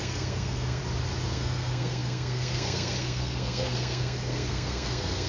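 A boat's engine running with a steady low drone, over wind and the wash of water.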